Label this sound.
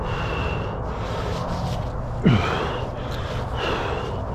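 breathing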